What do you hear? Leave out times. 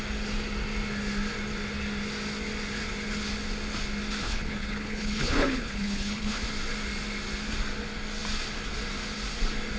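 Jet ski engine running at speed, its steady drone dropping in pitch and climbing back a few times, over the rush of water and spray off the hull.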